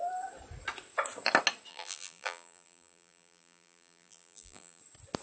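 Sharp clinks and taps of cooking utensils being handled, in two clusters: a busy run in the first half and a few single clicks near the end. A short rising voice sound comes just before them.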